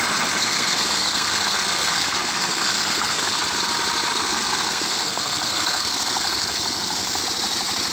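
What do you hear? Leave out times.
Engine-driven home-built circular sawmill running steadily, its belt-driven blade spinning.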